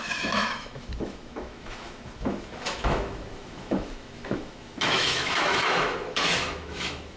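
A baking sheet going into a home oven: knocks and clunks of metal on the oven's wire rack, then two sliding scrapes of the pan across the rack about four and a half seconds in.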